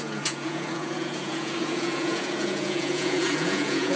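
Small electric motor of a model railway locomotive humming steadily as it pulls a coach along the track, with a single sharp click about half a second in.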